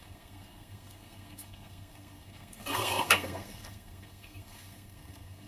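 A metal spatula scraping along a wok and tossing stir-fried noodles: one brief scrape about two and a half seconds in, ending in a sharp metallic clink. Otherwise a faint steady hum.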